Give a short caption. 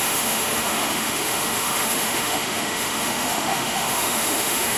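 Sawmill band saw running and cutting lengthwise through a large trembesi (rain tree) log, a loud, steady, even noise.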